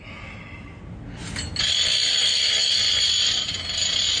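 Green Avet conventional fishing reel ratcheting as it is worked by hand. A fast, steady, high-pitched clicking buzz starts a little under two seconds in and stops near the end.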